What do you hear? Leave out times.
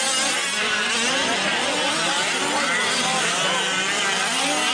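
Several 1/5-scale gas-powered RC off-road trucks racing, their small two-stroke engines whining and revving up and down over one another.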